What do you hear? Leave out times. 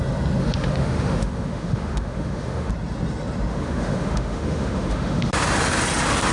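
Freight train of boxcars and refrigerator cars rolling past, a steady rumble of steel wheels on the rails.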